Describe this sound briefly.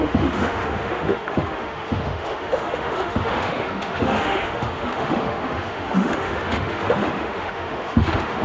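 Fast, high, muddy creek water rushing around a kayak, with irregular splashes.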